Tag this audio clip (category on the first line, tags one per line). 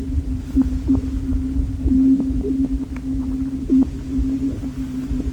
Soundscapes > Nature
field-recording
frozen
ice
ice-fissures
lake